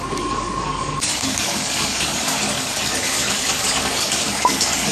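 Water running from a tap into a filling bathtub, a steady rushing that starts about one and a half seconds in.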